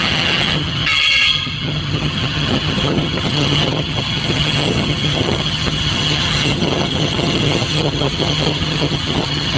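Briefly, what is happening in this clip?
Riding a motorbike through city traffic: a steady rumble of engines and wind on the microphone.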